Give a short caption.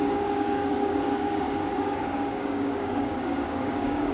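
Bandsaw running with no wood in the cut: a steady motor and blade hum with several constant tones.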